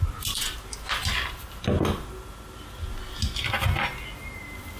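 A handful of faint clicks and light taps, spaced about half a second to a second apart, as multimeter test probes are laid down on a silicone mat and a small cable with a plug is picked up.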